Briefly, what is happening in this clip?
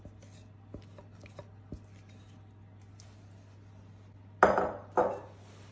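Silicone spatula scraping mashed banana from a glass bowl into a stainless steel pan, with light scrapes and taps.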